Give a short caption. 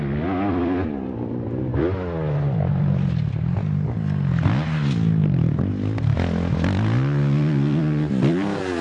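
Suzuki motocross bike engine being ridden hard, revving up and dropping back again and again with the throttle, its pitch repeatedly climbing and falling.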